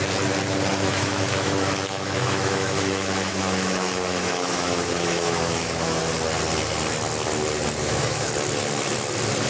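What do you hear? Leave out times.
Hughes 500 helicopter's Allison turboshaft engine and rotor running on the ground.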